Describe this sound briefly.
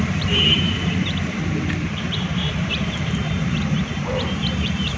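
Chicks peeping in many short, high chirps while feeding, over a steady low rumble.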